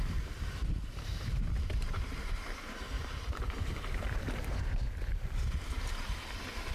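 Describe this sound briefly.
Mountain bike descending a dirt trail: wind buffeting the chest-mounted camera's microphone in a heavy low rumble, over the hiss of tyres rolling on dirt and leaves, with a few sharp clicks and rattles from the bike.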